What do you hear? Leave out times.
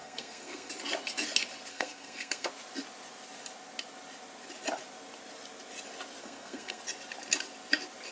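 Sparse small metallic clicks and taps as a soldering iron and fingers work at the wire joints of an LED chip in an aluminium floodlight housing, unsoldering its leads. A faint steady hum runs underneath.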